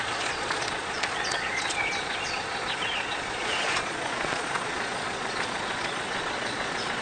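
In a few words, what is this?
birds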